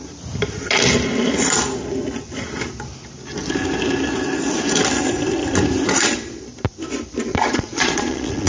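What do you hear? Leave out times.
Fidget spinners being spun and knocked together on a tabletop: stretches of rattling whirring broken by many sharp clacks.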